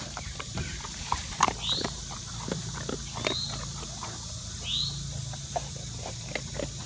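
A dog snuffling and chewing with its nose down in leafy ground cover: short irregular clicks and rustles close up. A bird gives a short falling chirp three times.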